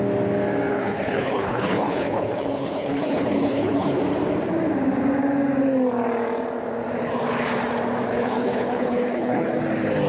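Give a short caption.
High-performance cars passing at speed down a race track's straight, one after another, each engine's pitch dropping as it goes by. Several pass in quick succession.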